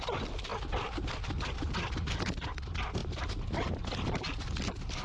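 A tracking dog running through dry leaf litter, its paws striking in a quick, steady rhythm, heard close up from a camera worn on the dog, with a low rumble from the camera's movement.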